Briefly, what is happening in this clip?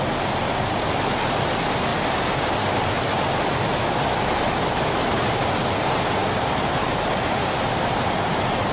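Steady rush of a large volume of water pouring through a dam's open spillway gates, with no change in level throughout.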